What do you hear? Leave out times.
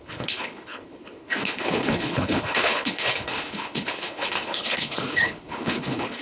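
A dog scuffling, snuffling and mouthing at a lighter held to its face, with short whimpers: the dog is afraid of lighters. The clicks and rustling come in spells with short pauses.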